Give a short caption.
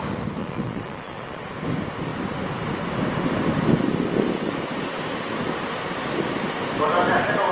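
A KiHa 147 diesel railcar coming in and passing close, with its engine running and its wheels rumbling and rattling over the track.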